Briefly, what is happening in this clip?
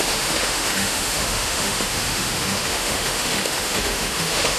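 Heavy rain pouring down and hitting the ground and vehicles, a dense steady hiss.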